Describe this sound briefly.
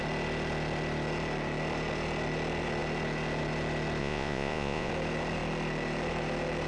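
ATV engine running at a steady speed, heard close from on board the riding machine, with a steady high whine alongside.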